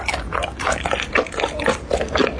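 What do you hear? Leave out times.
Close-miked crunching and chewing of a fried Korean corn dog coated in potato cubes: a dense, irregular run of crisp crackles as the fried crust is bitten and chewed.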